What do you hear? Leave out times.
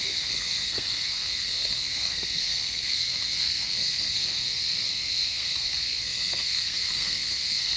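Steady high-pitched drone of an insect chorus, unchanging throughout, with faint scattered clicks of puppies eating from a metal bowl.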